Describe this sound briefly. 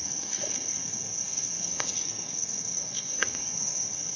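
An insect's steady high-pitched drone, one unbroken tone.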